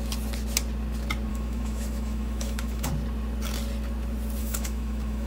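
Scattered light clicks and short rustles of cardboard trading cards and plastic card sleeves being handled, over a faint steady hum.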